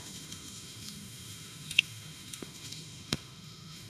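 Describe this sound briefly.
Hairy cockles faintly sizzling on a wire grill rack over charcoal.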